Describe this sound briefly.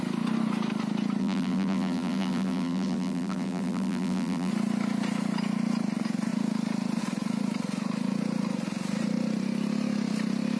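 Motorcycle engine running steadily under load while driving a rear-mounted rotary tiller through the soil, working a little tight because the soil is full of stones.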